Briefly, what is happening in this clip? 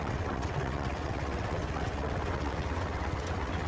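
Stone jaw crusher running and crushing rocks as they are fed into its jaws: a loud, steady mechanical noise over a low drone from the drive.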